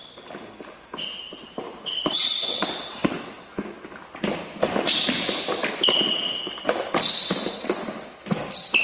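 Badminton rally on a wooden court: sharp racket hits on the shuttlecock and quick footsteps, with several short high squeaks of sports shoes on the floor.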